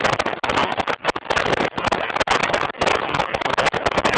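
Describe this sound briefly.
Riding noise from a motorcycle-mounted camera: wind rushing over the microphone, loud and choppy, mixed with the motorcycle's engine and road noise at road speed.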